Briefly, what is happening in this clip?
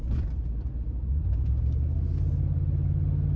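Range Rover P38 heard from inside the cabin while driving: steady low engine and road noise.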